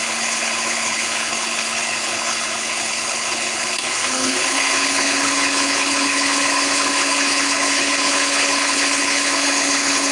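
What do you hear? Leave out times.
Electric mixer-grinder running steadily, its blades grinding raw mango, mint and green chilli with a little water into chutney.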